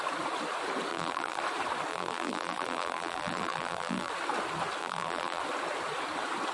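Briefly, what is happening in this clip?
Rocky mountain stream flowing over small cascades between boulders: a steady, even wash of running water that does not change.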